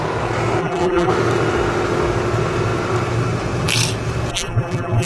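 Biting into crunchy tahu tek topped with crackers: two short crunches about half a second apart near four seconds in, then a fainter one, over a steady low hum.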